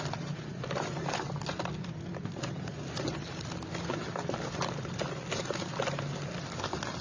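Dry set white cement being crumbled by hand: irregular crunching and crackling as the block breaks apart and chunks and powder fall into a plastic tub.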